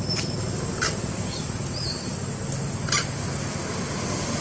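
Long-tailed macaque giving short, sharp high-pitched calls, three of them within about three seconds, with a small chirp between, over a steady low rumble.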